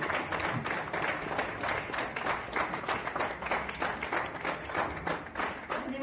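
An audience applauding with steady hand clapping, the separate claps coming several a second.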